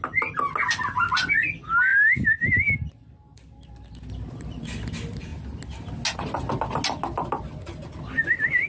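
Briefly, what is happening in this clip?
White-rumped shama (murai batu) singing: rising whistled phrases mixed with fast runs of sharp clicking ticks.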